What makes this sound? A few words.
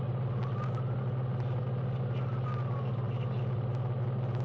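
fire engine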